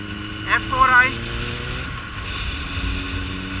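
Suzuki Bandit 1250S's inline-four engine running on the move, with wind rumble on the microphone. Its pitch climbs slowly, then falls back about two seconds in.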